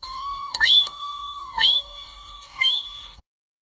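A high, drawn-out voice crying "Ringgg!" three times about a second apart, imitating the ring of a steel hammer striking rock; each cry is held on one pitch and the sound cuts off suddenly near the end.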